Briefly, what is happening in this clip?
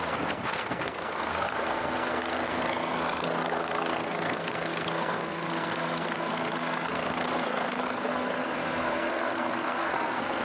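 Air-ambulance helicopter flying overhead and coming in low to land, a loud steady rotor and turbine noise.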